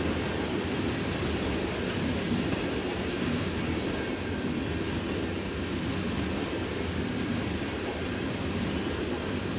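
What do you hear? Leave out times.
Loaded covered hopper cars of a grain train rolling past at speed: a steady rumble of wheels on the rails that holds at one level throughout.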